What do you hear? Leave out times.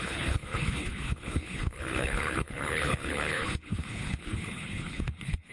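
250 cc motocross bike engine, heard from the rider's helmet, revving up and down over and over as the rider works the throttle around the track, with frequent sharp knocks and brief dropouts.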